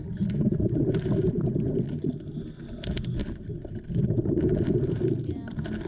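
Muffled underwater rumbling and gurgling of a scuba diver's exhaled bubbles, heard through an action-camera housing and swelling and fading every second or two. A few sharp clicks come a little past the middle as rocks and fishing lures are handled.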